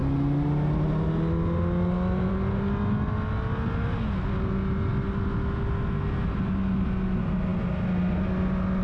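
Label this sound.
motorcycle engine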